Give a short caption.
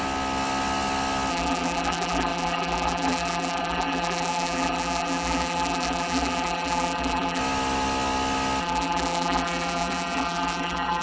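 Enya 90 4C single-cylinder four-stroke glow engine running steadily at speed with no muffler, so the exhaust is open. It turns a 14x8 propeller and makes a loud, steady tone.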